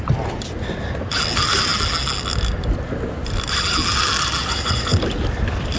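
Fishing reel whirring under load from a large cobia on the line, in two spells of about a second and a half each, the first beginning about a second in. A steady low rumble runs underneath.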